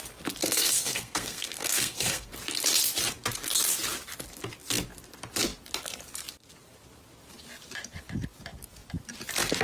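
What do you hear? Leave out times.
Hands squeezing and stretching a glossy green slime, giving wet sticky clicks and pops in irregular runs.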